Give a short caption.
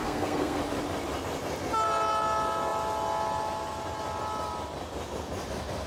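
Freight train's locomotive horn.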